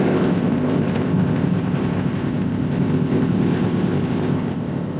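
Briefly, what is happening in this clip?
Wind rushing over a skydiver's camera microphone in freefall.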